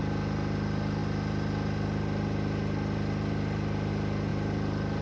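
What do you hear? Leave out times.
6.5 kW diesel backup generator running steadily at a constant speed, an even engine hum with a fine regular pulse.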